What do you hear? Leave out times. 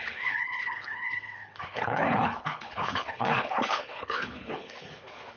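A dog growling and barking in short, irregular bursts while playing rough.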